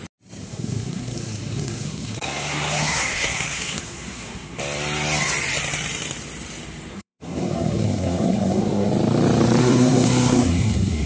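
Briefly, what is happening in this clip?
Motorcycles riding past one after another, sport bikes and a trail bike among them, each engine rising in pitch and loudness as it comes and falling away as it goes. Several passes follow in turn.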